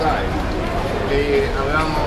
Ascolto il tuo cuore, città, Chapter LXXVIII - “Walk to outdoor market on Saturday in the time of covid19” Soundwalk
“Walk to outdoor market on Saturday in the time of covid19” Soundwalk
Chapter LXXVIII of Ascolto il tuo cuore, città. I listen to your heart, city.
Saturday May 16th 2020. Walk in the open-door square market at Piazza Madama Cristina, district of San Salvario, Turin, sixty seven days after (but day thirteen of Phase II) emergency disposition due to the epidemic of COVID19.
Start at 11:57 a.m., end at h. 00:24 p.m. duration of recording 26’42”
The entire path is associated with a synchronized GPS track recorded in the (kml, gpx, kmz) files downloadable here: